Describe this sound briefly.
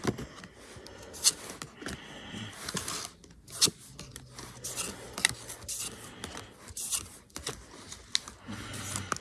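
Stack of Pokémon trading cards handled and flipped through one by one: cards sliding over each other in short swishes, with many small sharp snaps and clicks.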